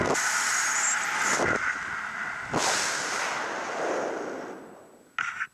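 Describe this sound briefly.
Wind rushing over a paraglider pilot's harness-mounted camera microphone during tight 360° turns, with a steady high whine underneath.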